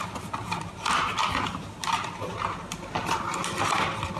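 Unpacking handling noise: a foam insert and a clear plastic blister tray lifted out of a cardboard box, making a handful of short knocks and scrapes, the sharpest about a second in.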